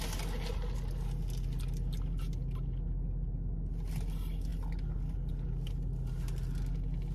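Steady low hum of a car running while parked, heard inside the cabin, with a few faint rustles and clicks.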